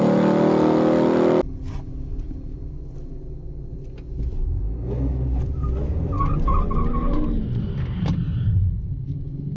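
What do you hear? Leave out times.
Honda Accord Sport's turbocharged 2.0-litre four-cylinder at full throttle down a drag strip, heard from inside the cabin.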